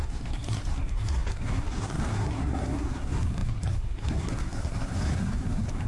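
Formula Offroad buggy's engine running loud under throttle while the car sits stuck on the gravel slope, rising in revs about one and a half seconds in and settling again. The sound cuts off abruptly near the end.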